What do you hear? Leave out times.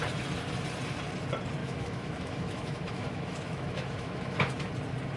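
Chopsticks ticking against a bowl as egg is beaten.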